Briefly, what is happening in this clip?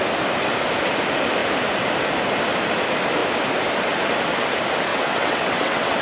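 High surf breaking.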